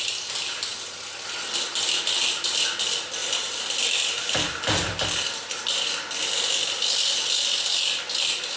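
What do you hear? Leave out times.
Electric hand mixer beating butter, sugar and vanilla sugar in a bowl, its beaters whirring and rattling steadily as the mixture is creamed.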